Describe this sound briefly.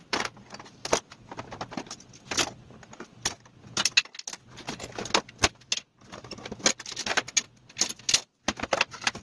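Wooden drawer parts and tools knocking and clattering on a workbench in quick, irregular taps and clunks, as an old dovetailed drawer is taken apart and fitted back together for gluing.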